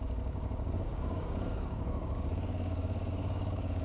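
Aprilia Tuareg 660 motorcycle's parallel-twin engine running at low, steady revs.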